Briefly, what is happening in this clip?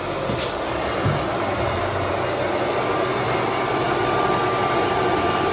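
Vacuum pump for a CNC router's vacuum table, running steadily.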